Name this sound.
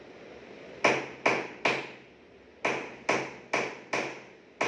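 hammer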